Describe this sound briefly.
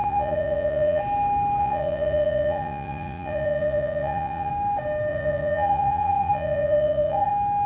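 Railway level-crossing alarm sounding continuously as a hi-lo two-tone alarm, two steady tones alternating over and over. It is the warning that a train is approaching and the road must stop. The low rumble of waiting road traffic runs underneath.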